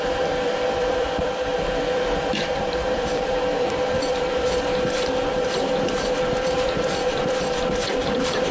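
Steady machine hum with a held whine, over scattered light metallic clicks and ticks as a tap is turned by hand through the milling machine's drill chuck into a steel bush.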